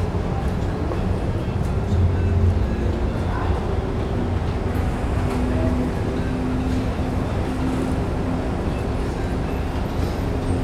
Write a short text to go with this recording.
This recording is one of a series of recording, mapping the changing soundscape around St Denis (Recorded with the on-board microphones of a Tascam DR-40).